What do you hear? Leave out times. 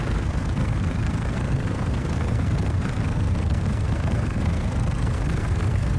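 Helicopter engine and rotor noise recorded on board: a steady drone with a fast, low flutter.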